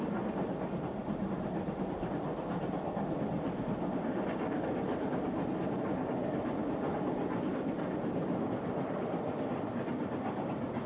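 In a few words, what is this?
steam locomotive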